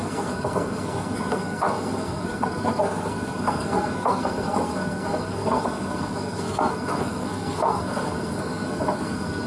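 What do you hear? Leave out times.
Blomberg WNF9448 front-loading washing machine tumbling a wet dog blanket in its wash: a steady motor hum and drum rumble with a faint steady whine.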